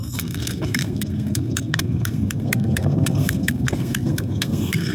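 Wooden pestle pounding garlic and red chilies in a mortar: a steady run of sharp knocks, about four a second.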